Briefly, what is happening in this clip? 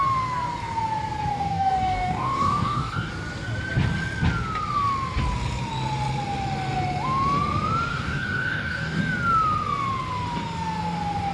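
A siren wailing in a slow repeating cycle.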